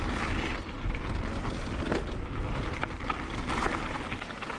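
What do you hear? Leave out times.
Wind rumbling on the camera microphone together with the noise of an electric mountain bike ridden over dirt singletrack: tyres on gravel and mud, with knocks and rattles from the bike over bumps.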